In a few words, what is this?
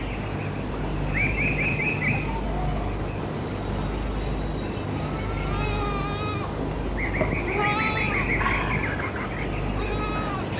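goat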